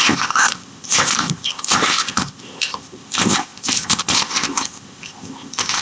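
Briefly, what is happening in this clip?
Close-up chewing of frozen grapes coated in jello powder.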